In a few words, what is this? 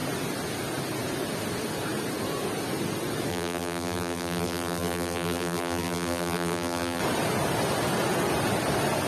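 waterfall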